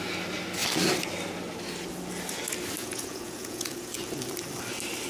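A short crinkly rustle about a second in, from hands and mouth working at something held to the lips, then faint scattered clicks of handling.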